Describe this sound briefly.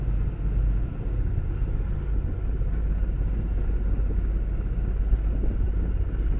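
Honda NC750X motorcycle's parallel-twin engine running steadily as the bike rides along, with road noise.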